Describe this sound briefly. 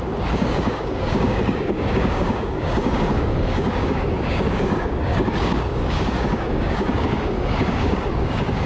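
A freight train of container wagons passing close by, wheels clattering rhythmically over the rail joints.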